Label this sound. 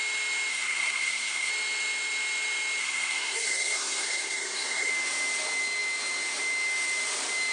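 carpet cleaner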